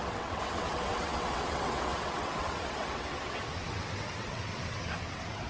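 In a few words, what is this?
waterfall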